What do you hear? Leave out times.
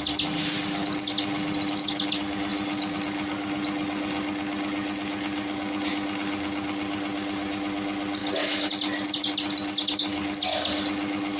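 Baby chicks peeping: groups of short, high cheeps that fall in pitch, coming in bursts with pauses between.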